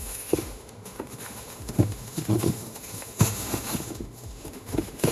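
A plastic tub being handled and unwrapped: irregular knocks and thumps of the plastic box against the counter, with rustling of its clear plastic wrapping as it is pulled off.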